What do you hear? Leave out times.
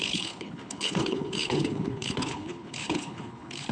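Ghost SL AMR full-suspension mountain bike being ridden: the rear hub's freewheel ratchet buzzes as it coasts.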